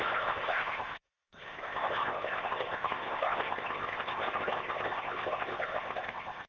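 Water flowing and babbling in a stream, steady and busy with small splashes. It drops out abruptly to complete silence twice, each time for well under a second: once about a second in, and once near the end.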